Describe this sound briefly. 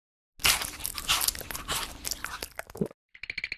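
Crisp crunching bites.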